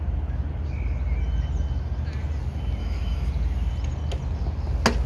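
Outdoor ambience: a steady low rumble with a few faint high chirps, and one sharp click near the end.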